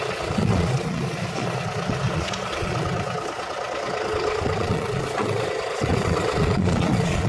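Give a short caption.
Tractor engine running steadily while it powers a tractor-mounted sugarcane harvester through standing cane.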